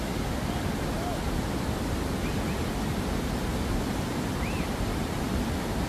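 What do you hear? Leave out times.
Steady rush of fast-flowing mountain water.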